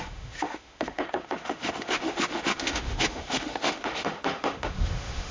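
Knife chopping bell peppers on a wooden cutting board: quick knocks of the blade against the board, about six a second, stopping about four and a half seconds in.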